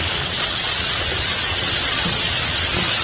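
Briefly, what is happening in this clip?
Heavy hail and rain falling, a dense steady hiss of countless small impacts on the ground and surfaces.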